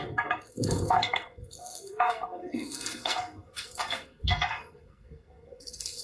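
A knife cutting and peeling on a steel plate: irregular sharp taps and clicks with small wet splashes, about two a second, stopping about four and a half seconds in.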